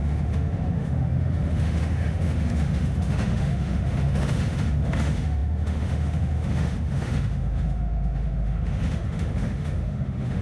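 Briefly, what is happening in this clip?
Double-decker bus heard from its upper deck while on the move: a steady low engine rumble with a faint whine, and scattered rattles and knocks from the body.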